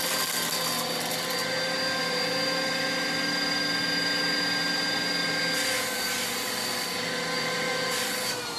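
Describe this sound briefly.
Bissell upright vacuum cleaner running on carpet, its motor whining steadily.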